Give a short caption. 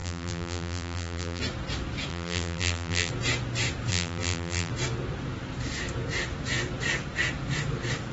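Merkur 34C double-edge safety razor with an Astra SP blade scraping through lathered stubble on the first pass.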